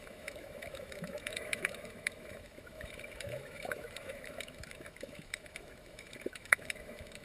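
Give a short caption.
Underwater ambience picked up through a GoPro's waterproof housing.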